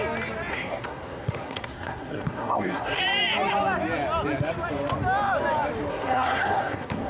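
Indistinct voices of players and spectators calling out across an open soccer field, with one loud, high-pitched shout about three seconds in and a few short sharp knocks.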